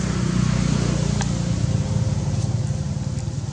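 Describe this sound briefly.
Low rumble of a passing motor vehicle.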